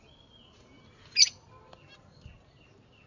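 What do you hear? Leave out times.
Caged birds, among them lovebirds, giving short, sharp, high chirps, scattered singly and in a brief cluster, over a steady high hiss.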